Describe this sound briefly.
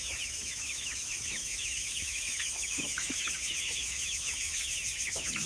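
A large flock of 28-day-old chickens peeping without pause, many short falling calls overlapping.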